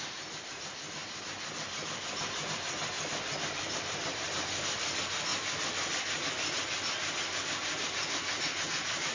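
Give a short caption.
Sawmill machinery running: a log carriage rattling on its rails and a big saw cutting logs, a steady clattering din. Several louder stretches of high-pitched whine come and go.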